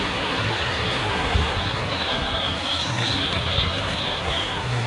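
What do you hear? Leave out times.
Forest ambience: a steady outdoor hiss.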